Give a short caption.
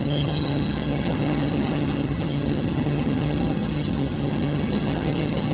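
Freight train of loaded covered hopper cars rolling steadily past, wheels clattering over the rails, with a couple of brief high wheel squeals.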